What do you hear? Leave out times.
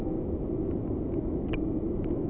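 River water sloshing and lapping against a camera held at the surface: a muffled, steady low rush with scattered small ticks and splashes.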